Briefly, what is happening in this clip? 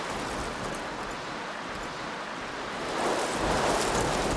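Hurricane wind and heavy rain.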